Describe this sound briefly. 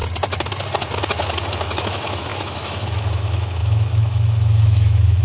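Ambient soundtrack of a low, droning rumble.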